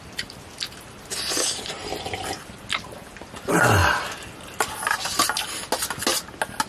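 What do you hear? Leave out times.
Steel spoons clinking and scraping against a steel bowl and plate as two people eat, in irregular light clicks.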